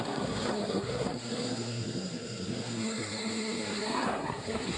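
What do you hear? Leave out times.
Motors and propellers of a Bambucopter Bluebird tricopter whining steadily, heard through the onboard GoPro. The pitch rises and falls as the throttle changes, and rushes of wind noise come through several times.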